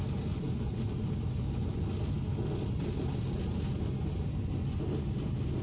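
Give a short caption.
Cessna 150's four-cylinder Continental O-200 engine running at low power inside the cockpit, with the propeller turning slowly and the aircraft rolling across a grass runway after landing; a steady loud drone.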